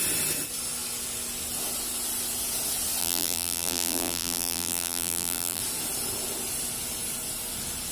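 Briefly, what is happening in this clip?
Pioneer P2 electric pressure washer (1600 W, 110 bar) running, its high-pressure jet spraying water onto a car's paintwork and windows: a steady hiss of spray over a steady hum.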